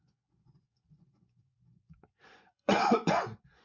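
A man coughs twice in quick succession near the end.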